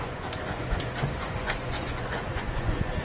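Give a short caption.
Two poodles play-wrestling on a hard floor: irregular clicking and scrabbling of claws on the floor.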